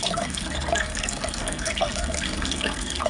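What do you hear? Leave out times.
Aquarium water bubbling and trickling steadily, with a dense patter of tiny splashes.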